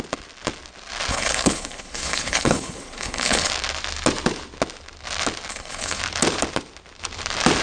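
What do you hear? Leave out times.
Aerial fireworks display.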